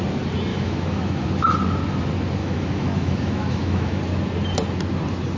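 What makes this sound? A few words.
spoon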